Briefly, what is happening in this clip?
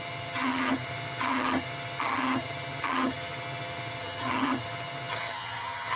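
Small motor of a tiny hobby mini lathe running steadily while a turning tool cuts a turndown into a spinning cherry dowel.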